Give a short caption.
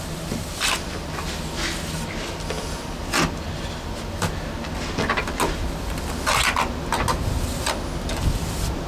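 Wet fibre-reinforced sand and masonry-cement mortar being scooped by hand from a plastic bucket and rubbed onto a pond wall: a string of short, irregular scraping strokes.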